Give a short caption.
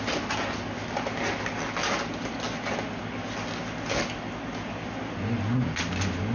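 Styrofoam clamshell takeout container being handled and closed on a table: scattered sharp clicks, squeaks and crackles of the foam and a plastic fork, over a faint steady hum.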